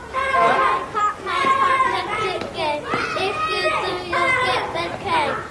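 Children's voices calling and chattering together as they play.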